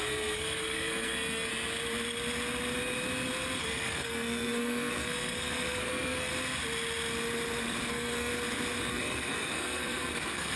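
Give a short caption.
Sport motorcycle engine at racing speed, heard from on board with heavy wind rush over the microphone.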